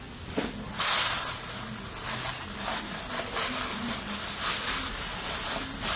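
Crinkly wrapping being handled and pulled open by hand, a run of short rustles and crackles, the loudest about half a second in. A soft knock at the very start.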